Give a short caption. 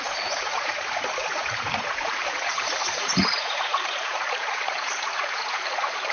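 Steady rushing of stream water.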